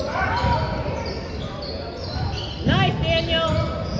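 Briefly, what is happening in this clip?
Basketball game sounds in an echoing gym: a ball bouncing on the hardwood floor among many short knocks, with voices of players and spectators calling out.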